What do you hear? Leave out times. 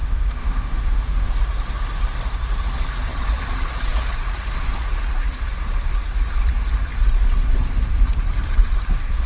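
Fast river water rushing and splashing through shallow rapids around a kayak, heard from a camera on its deck, over a constant low rumble.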